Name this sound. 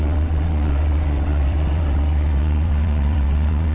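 utility vehicle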